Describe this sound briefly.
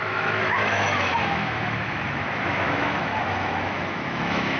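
Gas welding torch hissing steadily as a motorcycle exhaust pipe seam is welded with filler rod.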